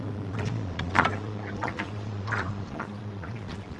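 Small waves lapping and slapping against a boat's hull, several short splashes with the loudest about a second in, over a steady low hum.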